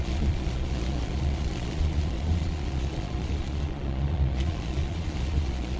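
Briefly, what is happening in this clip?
Steady road noise inside a Tesla's cabin on a wet highway: a constant low rumble with tyre noise from the rain-soaked pavement.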